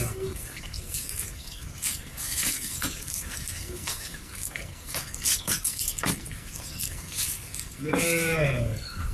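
An animal bleats twice, once at the start and again near the end, each call short and falling in pitch. Between the calls come sharp snaps and cracks of dry twigs being broken and fed into a small wood fire.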